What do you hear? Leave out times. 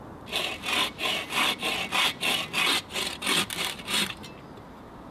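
Wood being cut with a hand bow saw.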